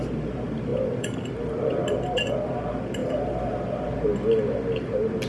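A metal fork clinking against a ceramic dinner plate a few times in sharp, short strikes while food is picked up, over soft chewing.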